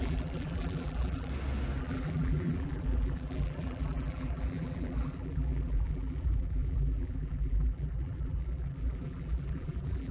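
A car driving at road speed: a steady low rumble of road and engine noise with a hiss over it. The hiss thins out about halfway through.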